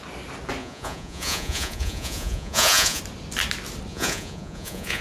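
Footsteps crunching on rubble and debris, a few scattered steps with the loudest about three seconds in.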